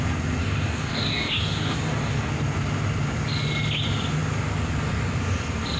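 A high, thin animal call repeating three times, each under a second long and falling slightly in pitch, about two and a half seconds apart, over a faint steady low hum of riverside background.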